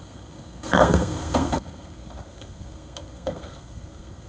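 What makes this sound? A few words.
spatula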